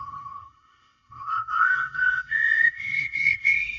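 A person whistling a tune: a held note, a short break about a second in, then notes climbing step by step to higher pitches, over a soft low accompaniment.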